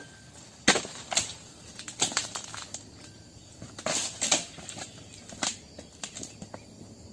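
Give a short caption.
Oil palm harvesting chisel (dodos) on a long pole chopping into the tough bases of palm fronds.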